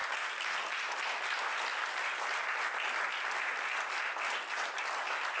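Audience applauding, a dense steady clapping that starts just after the beginning.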